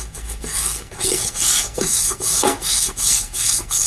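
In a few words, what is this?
cardboard rubbing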